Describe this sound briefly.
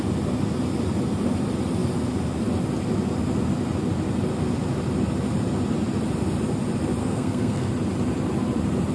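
A boat's engine running steadily: an even, unbroken drone with no change in pace.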